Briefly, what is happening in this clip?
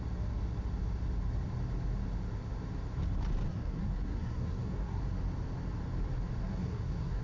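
Road and engine noise inside a moving car's cabin: a steady low rumble.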